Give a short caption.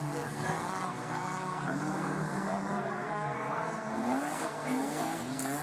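Several folkrace cars racing on a dirt track, their engines revving up and falling back again and again as they accelerate and lift through the corners.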